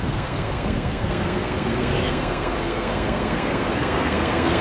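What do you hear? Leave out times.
Steady outdoor noise, heavy in low rumble: wind on the microphone and city traffic.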